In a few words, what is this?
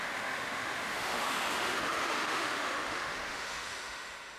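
vehicle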